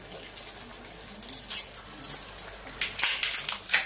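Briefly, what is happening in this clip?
Kitchen clatter of dishes and utensils.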